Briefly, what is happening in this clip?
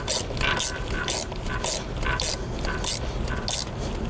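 Ratchet wrench clicking in short runs as it turns the pressing screw of a chain-breaker tool, forcing a rivet out of an old motorcycle drive chain.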